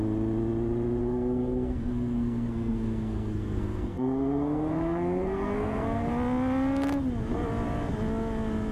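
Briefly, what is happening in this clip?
Kawasaki ZX-10R inline-four engine under way, its note rising and falling with the throttle and dropping suddenly at gear changes, over a steady rush of wind and road noise.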